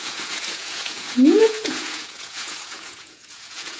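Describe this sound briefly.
Bubble wrap crinkling and rustling as it is handled and pulled open by hand.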